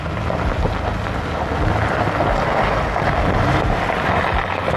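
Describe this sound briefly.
Tyres crunching and crackling over loose gravel and dirt as a Toyota RAV4 climbs a trail, with its V6 engine running under load beneath the crunch.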